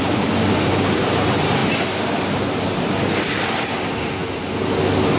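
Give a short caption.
Steel drum production-line machinery running: a steady mechanical noise.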